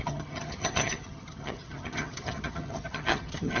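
Scattered light clicks and rattles of hand work on the underfloor heating wiring box: screws being undone and cables moved aside.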